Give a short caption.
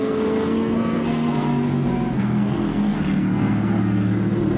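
GT3 race car engines running hard on a circuit, several engine notes overlapping.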